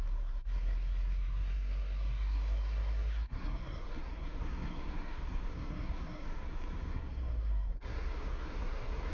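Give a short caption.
Wind and road noise inside a moving van or truck cab with the window open: a loud, deep, steady rumble of engine and tyres under a rushing hiss, changing abruptly several times where the clips are cut.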